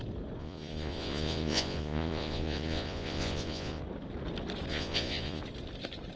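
Merida mountain bike descending a rocky dirt trail: steady rush of wind on the microphone over the rumble and rattle of tyres and frame on the rough ground, with a sharp clack about one and a half seconds in and another about four and a half seconds in.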